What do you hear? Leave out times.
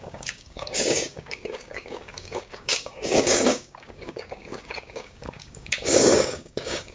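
Close-miked crunching and chewing of a fried honey chicken drumstick: many small crunches with wet chewing between them.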